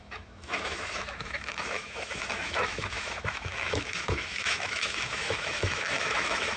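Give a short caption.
Latex modelling balloons squeaking and rubbing as they are twisted and pressed together into a balloon figure, a steady crinkly rustle full of small clicks.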